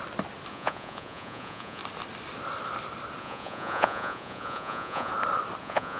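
A rubber-gloved hand tearing and pulling the thick, spongy peel off a pomelo: short spurts of rubbing and scraping, with a few sharp clicks.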